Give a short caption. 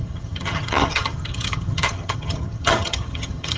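Vertical foregrip being fitted onto the handguard rail of a spring airsoft rifle.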